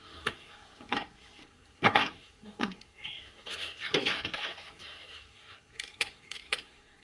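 Irregular sharp clicks and knocks from cooking over an open wood fire: the fire crackling and a metal pan and pot being handled, the loudest knocks about two seconds in.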